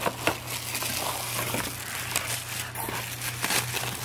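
Cardboard box and plastic bubble-wrap packaging rustling and knocking as hands reach in and lift out a wrapped hair clipper, with a few sharp clicks in the first half second.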